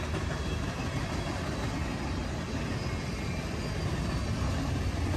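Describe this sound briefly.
Freight train cars, boxcars and covered hoppers, rolling past close by: a loud, steady rumble of steel wheels on the rails.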